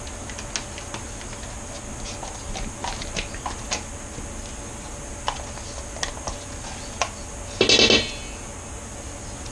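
Spatula scraping and tapping thick mayonnaise dressing out of a plastic pint container into a bowl of shredded cabbage, heard as faint scattered clicks and scrapes. One short, louder pitched sound comes about seven and a half seconds in.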